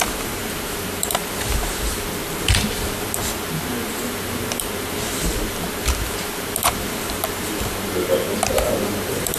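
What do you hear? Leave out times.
Computer keyboard and mouse clicks.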